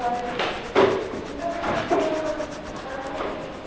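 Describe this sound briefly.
Steady rubbing and brushing noise, with a few sharp knocks.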